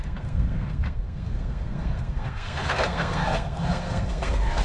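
Rally car engine revving hard as the car comes up a gravel stage, its engine note building from about halfway through over a steady low rumble.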